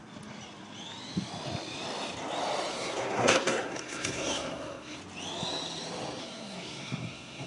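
Toy remote-control car's small electric motor whining as it speeds up across tarmac, twice, the pitch rising and then holding. About midway there is a burst of sharp clattering knocks, the loudest moment.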